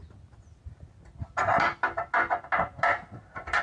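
A run of about six sharp metallic clanks and scrapes, starting about one and a half seconds in: steel tyre tools working the bead of a large 24.5-32 tractor tyre over its steel rim during mounting.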